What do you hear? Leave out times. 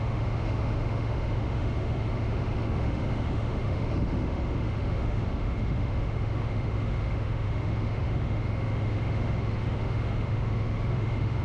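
Triumph Street Twin's 900 cc parallel-twin engine and exhaust running loud and steady, its engine speed holding without revving up or down.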